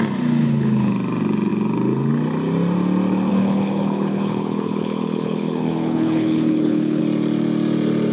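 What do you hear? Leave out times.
Pickup truck's V8 engine running at a steady note.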